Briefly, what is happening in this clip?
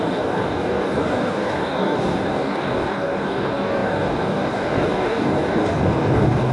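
Cabin noise of an Embraer 170 on its takeoff run: the twin CF34 turbofan engines run steadily.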